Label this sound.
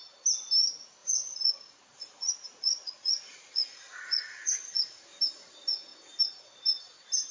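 kingfisher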